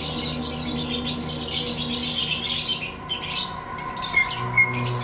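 Lovebird chattering in a fast, unbroken high-pitched stream. The chatter breaks off twice briefly a little past halfway, then resumes.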